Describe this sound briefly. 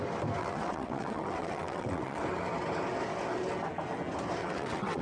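Small balls rolling round and round a large plastic funnel (gravity-well) exhibit, a steady rolling rumble with a few sharp knocks.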